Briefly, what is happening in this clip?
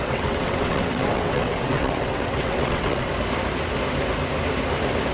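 Ilyushin Il-14T's left engine, an ASh-82T fourteen-cylinder twin-row radial, running at a steady speed with its propeller turning, a constant, even engine drone.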